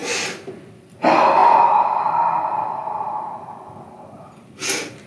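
A woman doing the Breath of Joy breathing exercise. She takes two quick sniffing inhales through the nose. About a second in comes a long, breathy "haa" exhale through the mouth, the loudest sound, which trails off over a couple of seconds. Two more quick sniffing inhales follow near the end.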